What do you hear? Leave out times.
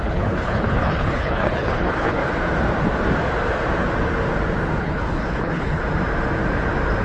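City street ambience with road traffic running steadily.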